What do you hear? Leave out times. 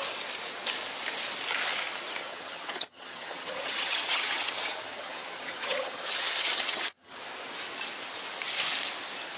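Steady high-pitched drone of insects in a chorus.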